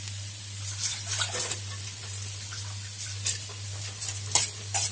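Spiced potatoes frying gently in an oiled pan: a soft sizzle with scattered crackles, over a steady low hum.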